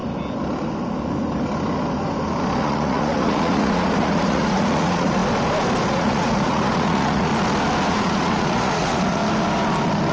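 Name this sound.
kart engine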